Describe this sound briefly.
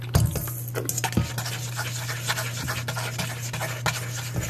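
A broken spoon stub stirring glue slime in a metal bowl as it is activated: scattered scrapes, clicks and sticky sounds over a steady low hum.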